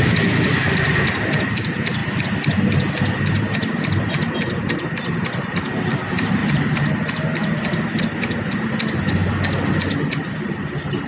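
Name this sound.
scissors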